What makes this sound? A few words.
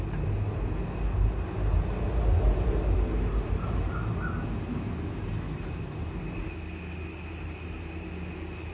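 rumble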